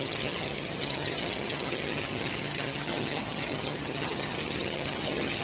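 Steady background noise of an open market hall, an even hiss with no distinct sound standing out.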